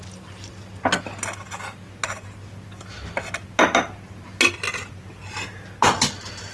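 A metal spoon scraping and clinking against a metal pan and a glass jar as sticky rose-petal preserve is spooned into the jar: a few short, sharp clinks, the loudest about three and a half and five and a half seconds in.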